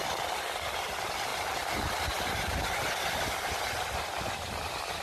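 Surf breaking and washing up on a black-sand beach, a steady rushing hiss, with low wind rumble on the microphone that gusts about one and a half seconds in.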